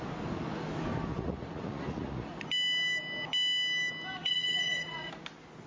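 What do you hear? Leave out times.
Class 350 electric train rumbling as it slows at the platform.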